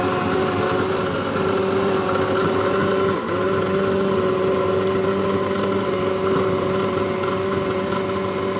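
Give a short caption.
Small electric food chopper's motor running steadily while its blade blends a burger mixture of minced meat, onion and egg.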